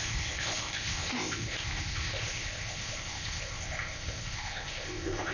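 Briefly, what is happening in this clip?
Kitchen tap running onto fish being rinsed by hand, the water splashing into a steel bowl in a stainless steel sink.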